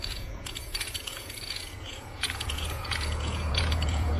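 Aerosol spray paint can spraying onto a wall in short, irregular hissing spurts. A low steady rumble comes up about halfway through.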